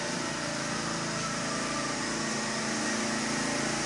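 Small engine-driven generator running steadily with an even hum.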